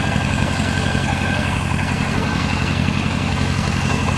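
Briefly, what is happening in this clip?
Small stationary engine of a bore-well drilling rig, running steadily at a constant speed.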